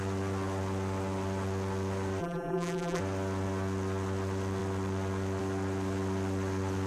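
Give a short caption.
Airboat's engine and large rear propeller running under way.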